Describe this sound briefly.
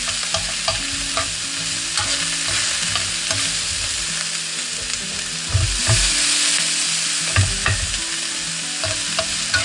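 Julienned vegetables sizzling in oil in a frying pan while being stir-fried with tongs, which click and scrape against the pan now and then.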